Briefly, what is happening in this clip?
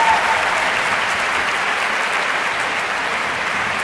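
Concert-hall audience applauding steadily after an orchestral performance, with a few faint voices calling out over the clapping.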